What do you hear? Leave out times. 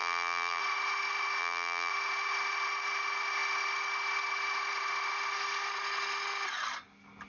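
Metal lathe turning down round bar stock with a carbide insert tool: a loud, steady whine with a high ringing tone.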